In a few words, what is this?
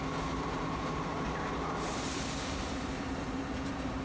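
machinery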